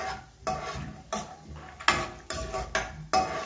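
Steel ladle stirring peanuts frying in oil in a kadai, scraping across the pan bottom in repeated strokes about every half second to second, with a light sizzle of the hot oil between strokes.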